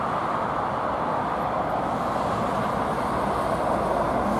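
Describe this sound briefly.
Jet airliner engines passing low overhead on landing approach, the first a Boeing 757.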